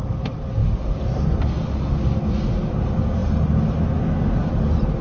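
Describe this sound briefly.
Road and engine noise inside the cabin of a moving Toyota Crown sedan: a steady low rumble.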